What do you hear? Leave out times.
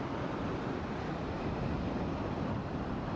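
Surf breaking and washing up a sandy beach: a loud, steady rushing, with heavy low rumble.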